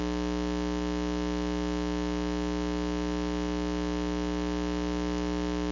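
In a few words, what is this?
mains hum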